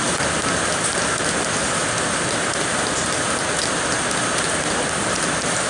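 Cake batter being stirred in a bowl: light, irregular clicks of the spoon or whisk against the bowl, a few sharper ones at the start, over a steady hiss.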